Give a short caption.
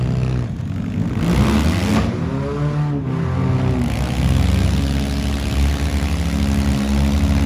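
Small four-cylinder demolition derby car engines revving hard, their pitch rising and falling, as the cars drive into each other.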